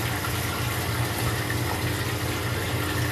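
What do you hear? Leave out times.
Water from a hose pouring into a 55-gallon glass aquarium, splashing steadily onto the bottom as the tank fills, with a steady low hum underneath.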